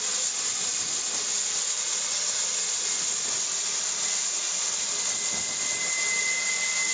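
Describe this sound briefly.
GWR 5205-class 2-8-0 tank locomotive No. 5224 blowing off steam at its safety valves while standing at full pressure: a loud, steady high hiss that does not let up.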